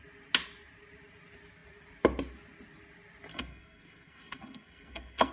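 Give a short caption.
Handling knocks of a round MDF disc, a 3D-printed plastic clamp and a plastic pipe being fitted together and set down on a wooden workbench. About five separate knocks and clicks, some with a dull thump.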